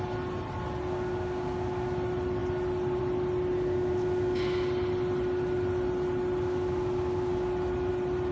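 An industrial cake production line running: a steady machine hum with one strong constant tone and fainter tones above it, and a short hiss about four and a half seconds in.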